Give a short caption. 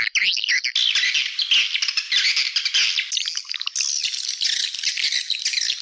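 Swiftlet call recording used as a lure sound for swiftlet houses: a loud, unbroken stream of rapid, high-pitched chirps and twitters.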